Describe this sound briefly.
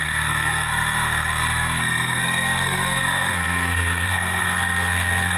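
KTM Super Duke V-twin race bike engine at racing speed, revving up through the gears with sharp pitch drops at the shifts, and falling away when slowing for corners.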